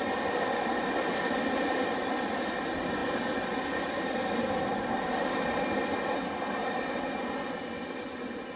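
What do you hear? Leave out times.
Electric-hauled passenger train rolling through a station, its wheels running over the rails as the coaches pass.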